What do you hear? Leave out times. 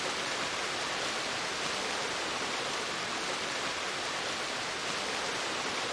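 Loud, steady rush of water from a waterfall and stream.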